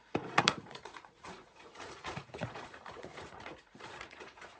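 Brown paper shopping bag rustling as hands rummage inside it and pull items out, with irregular clicks and knocks, the loudest about half a second in.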